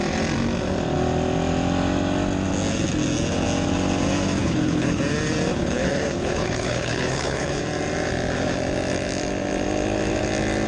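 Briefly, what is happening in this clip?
Honda dirt bike engine running under way, its pitch rising and falling again and again as the rider opens and closes the throttle.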